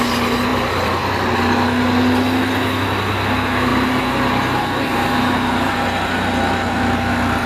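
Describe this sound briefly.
Massey Ferguson tractor's diesel engine running steadily at an even pitch.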